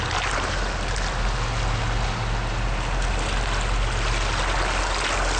Bali, New Taipei City - Tidal sound
New Taipei City, Bali District, 左岸八里碼頭